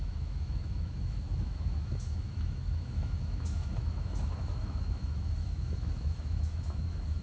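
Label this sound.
freight train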